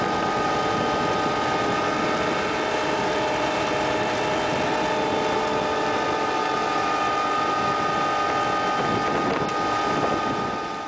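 Ploeger self-propelled bean harvester running steadily in the field. Its engine and machinery make a constant drone with several steady whining tones, which fade out near the end.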